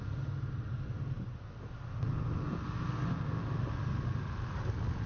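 Motorcycle engine running while riding, with wind and road noise on the microphone; it gets louder about one and a half seconds in.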